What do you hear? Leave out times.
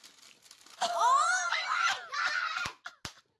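Paper wrapping in a shoebox rustling and crinkling as a hand pulls it back.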